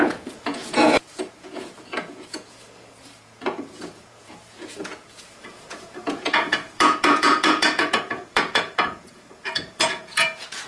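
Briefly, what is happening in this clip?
Hand-tool work on an Atlas 618 lathe: a screwdriver backing out screws.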